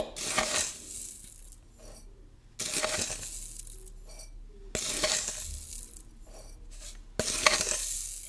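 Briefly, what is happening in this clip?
A metal spoon scraping and scooping powdered herb granules out of a plastic jar, with small clicks and clinks of the spoon against the jar and glass dish.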